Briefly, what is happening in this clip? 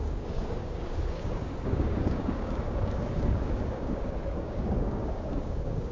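Thunderstorm: steady heavy rain with rolling thunder.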